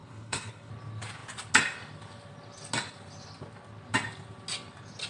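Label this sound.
hoe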